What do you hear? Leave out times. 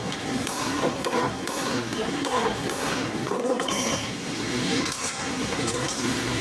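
A hand hammer striking a red-hot steel bar on the anvil horn and face.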